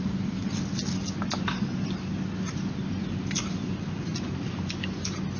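Scattered small clicks and smacks of people eating with their fingers, gnawing meat off a bone and sipping, over a steady low hum and a steady high-pitched whine.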